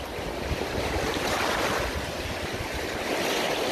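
Gulf of Mexico surf washing onto the beach, swelling about halfway through, with wind rumbling on the microphone.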